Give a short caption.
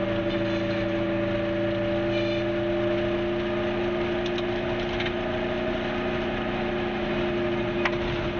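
Goggomobil's air-cooled two-stroke twin-cylinder engine running steadily under way, heard from inside the small car.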